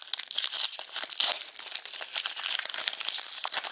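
Shiny foil wrapper of a Panini Crown Royale hockey card pack crinkling and tearing as it is pulled open by hand, a dense run of sharp crackles.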